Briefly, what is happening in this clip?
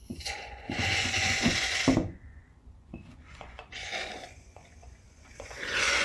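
Aerosol can of shaving cream spraying foam into a glass jar in spurts.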